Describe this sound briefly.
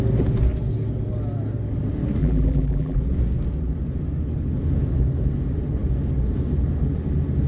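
Inside the cabin of a Suzuki Karimun Kotak, its small 1.0-litre four-cylinder engine runs under load while climbing a hill.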